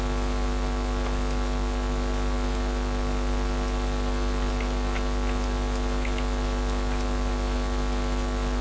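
Steady electrical mains hum, with a few faint computer-mouse clicks about halfway through.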